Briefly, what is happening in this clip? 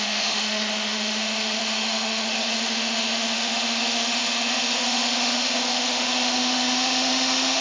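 Eurocopter Esquilo helicopter on the ground, running up: turbine whine and rotor noise rising steadily in pitch and loudness as the main rotor gathers speed.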